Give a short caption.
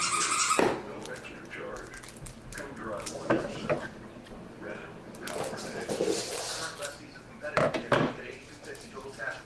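Trading cards being handled and flipped through by hand, with scattered light clicks and faint low voices.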